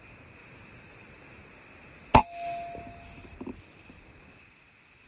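A single air rifle shot about two seconds in: a sharp crack with a brief metallic ring that fades within about a second, followed by a couple of faint clicks. A steady high-pitched background drone runs underneath.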